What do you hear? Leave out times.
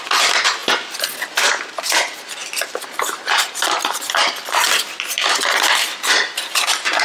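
Tissue-foil origami paper rustling and crinkling as it is folded and creased by hand, with many short crisp crackles and sharp creasing strokes.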